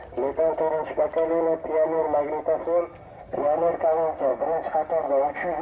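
Speech only: a voice talking almost without pause, thin and narrow in tone like speech over a radio.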